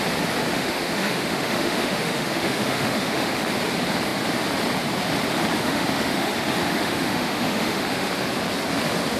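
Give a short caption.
Flooding Boulder Creek: brown floodwater churning over a drop and through the trees, making a loud, steady rushing noise that does not let up.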